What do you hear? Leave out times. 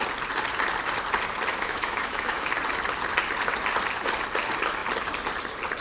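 Audience applauding.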